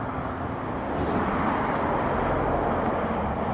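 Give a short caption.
Road traffic passing on a dual carriageway, heavy lorries and cars going by one after another.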